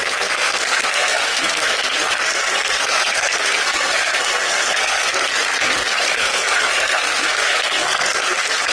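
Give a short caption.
Aquarium water bubbling steadily: a dense, unbroken stream of small bubbles popping at the surface.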